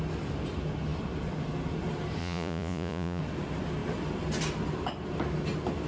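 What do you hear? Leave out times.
Steady low mechanical rumble of workshop machinery.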